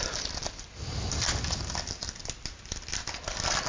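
Foil wrapper of a 2017 Panini Chronicles baseball card pack being torn open and crinkled by hand, faint crackling with one louder rip about one and a half seconds in.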